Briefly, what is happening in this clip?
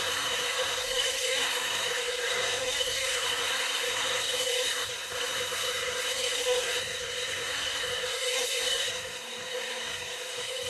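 Metal lathe starting up and running, its three-jaw chuck spinning while a boring tool cuts a hole through three drawn-steel spacer pieces clamped in the jaws.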